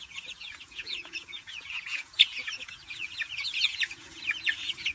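A small flock of young chicks peeping, many short falling peeps overlapping without a break. One sharp, louder click comes about two and a half seconds in.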